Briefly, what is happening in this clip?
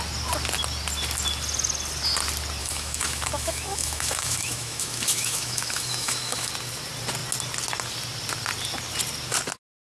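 Backyard hens clucking as they forage.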